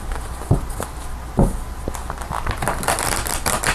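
Large tarot cards being handled and shuffled: two soft knocks, then from near the three-second mark a quick run of card clicks and flicks as the deck is split and riffled.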